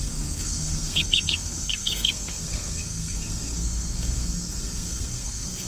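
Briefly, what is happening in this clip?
Ducklings peeping in short, rising chirps, on and off.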